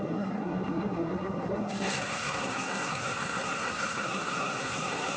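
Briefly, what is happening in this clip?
Monarch engine lathe running with its gear drive humming.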